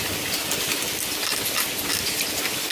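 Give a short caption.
Steady hiss of rain.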